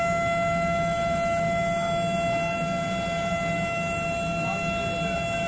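Vande Bharat Express electric train horn sounding one long steady blast at a single pitch, heard from inside the driving cab. Beneath it runs the low, steady noise of the train on the move.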